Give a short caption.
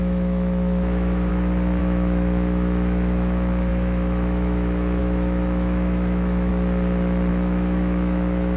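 Steady electrical mains hum made of several constant pitched tones.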